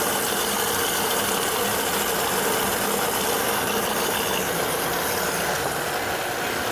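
High-powered countertop blender motor running steadily at a moderate speed, churning cashews, water and olive oil into a thick cashew butter.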